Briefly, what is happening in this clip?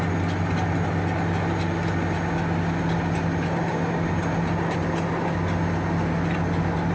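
Heavy diesel engines running hard under load as a D9T bulldozer pushes a loaded lowboy trailer up a grade.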